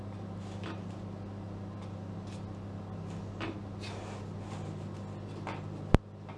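Rubber spatula scraping and smoothing cake batter in a metal cake tin, in soft, scattered strokes over a steady low hum. One sharp click about six seconds in.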